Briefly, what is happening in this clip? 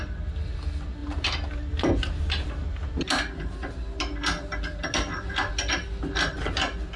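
Irregular small metallic clicks and ticks as a new steering tie rod end is turned round and round onto its threaded rod, with a few louder knocks among them.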